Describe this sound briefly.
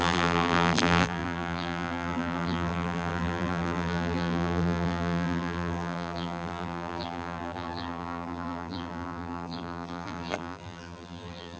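Road traffic going by, the noise swelling and fading as vehicles pass.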